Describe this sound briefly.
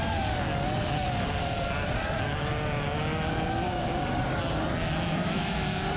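Loud, continuous motor noise in several pitches that waver up and down without a break, rising and falling with the throttle.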